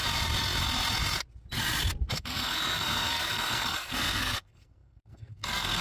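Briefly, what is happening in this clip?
Cordless drill with a wire-wheel brush scrubbing the black casting scale off a freshly cast copper coin clamped in a vise.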